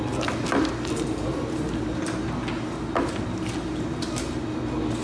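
Cardboard box and paper packaging being handled on a table, with a few light knocks and taps: the sharpest comes just under a second in and another about three seconds in, over a steady background hum.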